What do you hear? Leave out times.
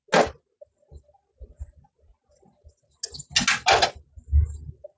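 Vinyl electrical tape being pulled off the roll in short rips and wrapped around run capacitors and wire connections, with scattered clicks and rustles of handled wiring between the rips.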